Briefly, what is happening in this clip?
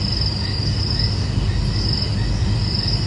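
Crickets chirping at night in a steady, even pulsing rhythm, faint, over a low steady hum.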